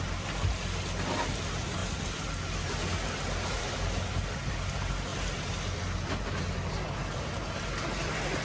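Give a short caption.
Lagoon 410 sailing catamaran under engine: a steady low engine drone, with water rushing past the hulls and a few brief louder swishes.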